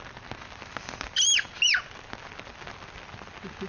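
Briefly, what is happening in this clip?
Heavy rain falling steadily.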